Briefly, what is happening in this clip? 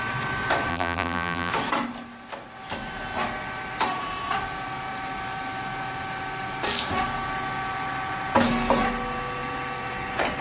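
Puffed rice cake machine running through its press cycles.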